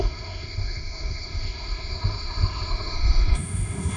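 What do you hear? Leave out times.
Insects chirping in a steady, fast-pulsing high trill over a low rumble.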